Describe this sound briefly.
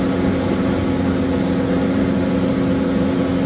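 Small plane's engine and propeller droning steadily in flight, heard from inside the cockpit.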